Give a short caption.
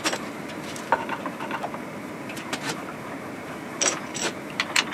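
Metal angle clamps being handled and tightened on a glued wooden corner joint.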